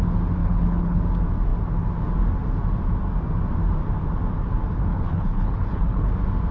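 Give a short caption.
Cabin noise of a Nissan X-Trail e-Power SUV cruising on the motorway: steady tyre roar and wind noise with a constant low hum underneath.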